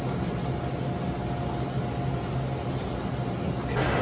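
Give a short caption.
Steady low hum of a commercial kitchen's ventilation.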